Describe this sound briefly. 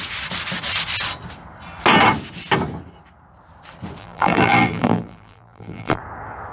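A rusty steel plate is handled against a wooden block and a metal truck tailgate.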